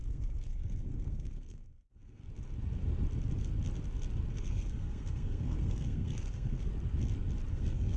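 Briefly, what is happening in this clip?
Steady wind rumble on the microphone, mixed with the jolting road noise of a road bike's tyres running over interlocking paving stones.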